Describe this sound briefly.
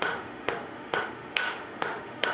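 Blacksmith's hand hammer striking a red-hot iron bar on an anvil.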